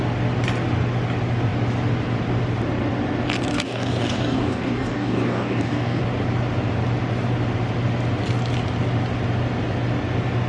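Flaky ham and cheese pastry crackling as it is bitten and chewed, a few short crackles, the clearest about three and a half seconds in. Underneath runs a steady low hum with an even hiss.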